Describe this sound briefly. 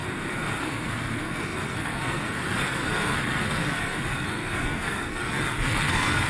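Wind rushing over a helmet-mounted camera microphone on a moving 2011 Honda VFR800 motorcycle, with road and engine noise underneath.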